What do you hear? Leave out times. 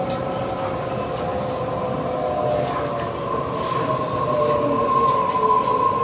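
Electric passenger train at a station platform, its motors whining in several steady tones, some sliding slowly lower in pitch, over a steady rumble.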